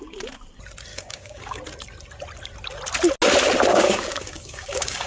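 Water trickling and splashing, with a sudden louder rush of splashing noise about three and a half seconds in that fades over the next second or so.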